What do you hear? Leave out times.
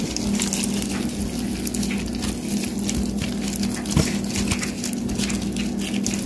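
Raw chicken wings being squished and turned in their seasoning by a plastic-gloved hand: a steady run of small wet clicks and squelches, over a low steady hum.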